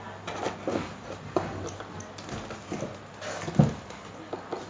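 Cats scrambling in and around an open cardboard box: scattered scrapes, taps and rustles on the cardboard, with one louder thump about four seconds in as a cat climbs into the box.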